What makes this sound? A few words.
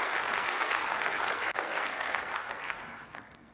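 audience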